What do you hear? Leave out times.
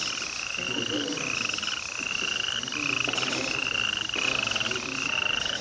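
Animal calls.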